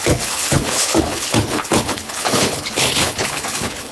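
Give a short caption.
Old wooden wall boards being pried and broken off with a pry bar: repeated knocks of the bar against the wood, with dense cracking and splintering as the boards bend and tear away.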